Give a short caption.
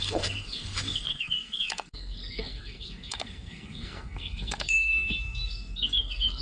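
Small birds chirping and singing in quick, busy runs of short high notes, with a few sharp knocks or clicks scattered through.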